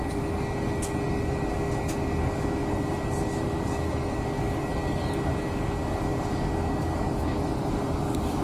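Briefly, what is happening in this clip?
Steady cabin drone of a Boeing 737-800 in flight: the hum of its CFM56-7B turbofan engines, carrying a few steady tones, over the rush of airflow past the fuselage.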